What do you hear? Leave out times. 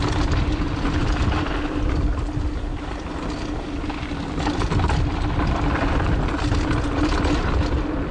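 Mountain bike riding fast down a dry, rough, rocky trail: tyres crunching and rattling over rocks and loose dirt, the bike clattering over braking bumps, with wind rumbling on the camera microphone.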